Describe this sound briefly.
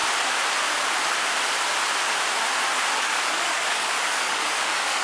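Heavy tropical-storm downpour: rain falling in a steady, even hiss.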